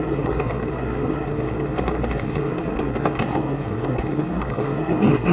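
Typing on a computer keyboard: quick, irregular key clicks, over a steady low hum.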